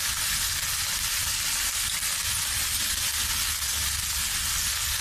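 Hot oil sizzling steadily in a frying pan around sautéed garlic and ginger, with faint crackles and one sharper pop about two seconds in.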